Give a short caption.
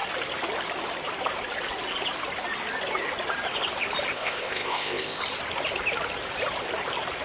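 A steady rushing hiss like running water.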